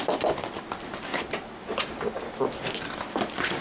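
Light handling of paper and card: a few quick taps and rustles as a die-cut card piece is handled and laid down on a cutting mat. The sharpest clicks come in the first half second, then only faint scattered ticks.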